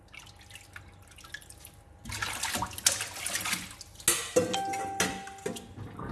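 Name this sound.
sink washing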